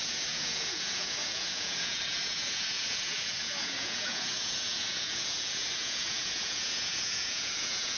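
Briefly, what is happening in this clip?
Replica broad gauge steam locomotive Firefly venting steam in a steady, loud hiss, the steam escaping low at rail level. Crowd voices are faint beneath it.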